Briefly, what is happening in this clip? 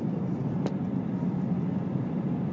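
Steady roar of an Airbus jet airliner's engines and airflow, heard from inside the cabin as it climbs after takeoff.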